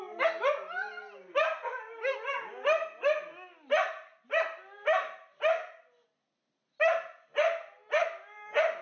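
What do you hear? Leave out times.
Several Siberian huskies howling together: long, overlapping howls at different pitches that slide up and down, mixed with quick short barks and yips.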